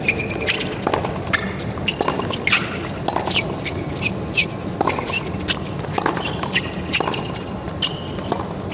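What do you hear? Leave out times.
A tennis rally on a hard court: a serve.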